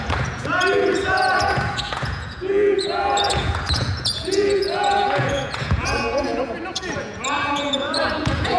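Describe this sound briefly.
Basketball game on a wooden sports-hall floor: the ball bouncing as it is dribbled, players calling out, and trainers squeaking on the court.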